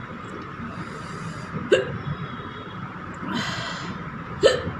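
A woman hiccuping twice, sharp and sudden, about one and a half seconds in and again near the end, each with a short hiss of noise before it. The hiccups are brought on by eating spicy food.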